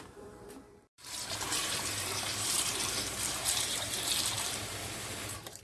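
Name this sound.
running water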